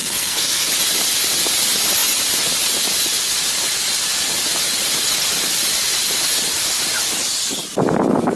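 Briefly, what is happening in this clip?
Handheld angle grinder with an abrasive disc grinding the face of a motorcycle brake disc.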